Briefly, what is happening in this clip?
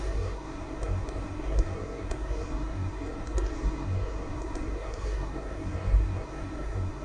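Computer mouse clicking over and over at an irregular pace as shapes are selected and reordered in drawing software, over a steady electrical hum.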